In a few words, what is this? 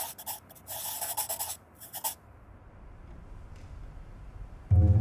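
viola da gamba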